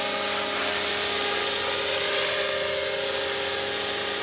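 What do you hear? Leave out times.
Align 500 radio-controlled helicopter flying aerobatics: a steady high whine from its motor and rotor blades, rising and falling in pitch several times as it swoops and passes.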